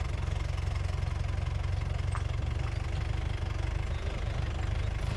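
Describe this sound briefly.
Vehicle engine running, a steady low drone heard from inside the cabin.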